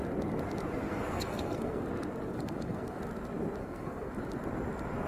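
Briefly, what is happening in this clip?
Steady rush of wind and road noise on the microphone of a camera riding on a moving bicycle, with scattered light clicks and rattles.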